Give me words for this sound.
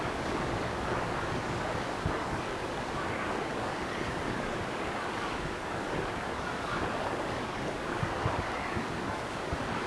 Soundscapes > Nature
lake shore-day 2
Ambient recording in a lake shore. Medium wind. Some seagulls and dogs might be heard.
dogs, lake, shore, waves, wind